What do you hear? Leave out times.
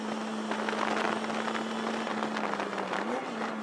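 1973 Datsun 240Z's straight-six race engine running hard, heard from inside the stripped cockpit over heavy wind and road noise.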